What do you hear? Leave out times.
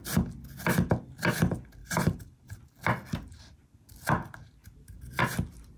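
Chef's knife slicing cucumber into thin strips on a bamboo cutting board.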